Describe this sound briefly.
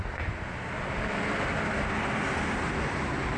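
Road traffic going by: a steady rush of engines and tyres that swells and eases.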